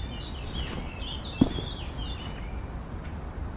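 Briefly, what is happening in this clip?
Small birds chirping over a steady outdoor background hum.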